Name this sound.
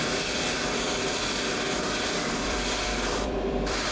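airbrush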